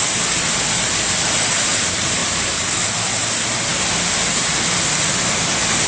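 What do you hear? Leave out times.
Spray gun of a metal sealant cartridge spray system hissing steadily as it sprays coating onto steel, with a low hum underneath.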